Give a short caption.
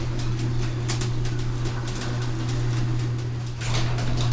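Electric garage door opener running as it lowers the door.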